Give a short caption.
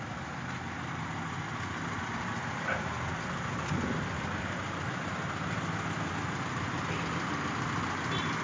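Light truck's engine running at low speed as the truck creeps closer, growing gradually louder.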